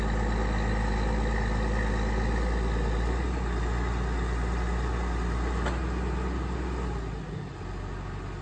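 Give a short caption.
Diesel engine of a 2003 Fabtek forwarder loaded with hardwood logs, running steadily.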